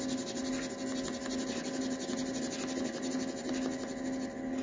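Coloured pencil shading lightly on white card stock: a faint scratching of quick, light strokes.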